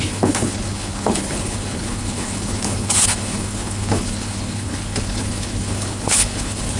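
A magpie's claws tapping on a bare wooden floor as it walks: light, scattered taps and clicks, the sharpest about 3 and 6 seconds in, over a steady low hum.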